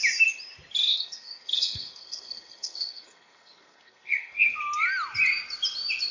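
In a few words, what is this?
bird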